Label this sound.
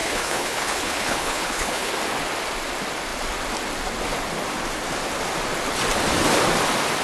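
ocean waves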